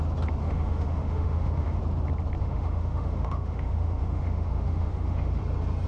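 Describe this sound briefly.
Semi truck driving on a wet highway, heard inside the cab: a steady low engine drone with tyre and road noise, and a few faint scattered ticks.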